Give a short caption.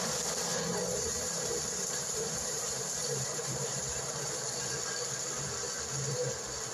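Electric blender running, grinding corn kernels with water into a yellow liquid for curau.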